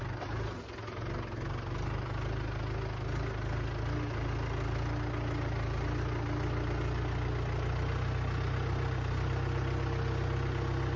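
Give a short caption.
Mahindra 415 DI XP Plus tractor's 42 hp diesel engine running steadily as the tractor drives through flooded mud, with water splashing off the front wheels.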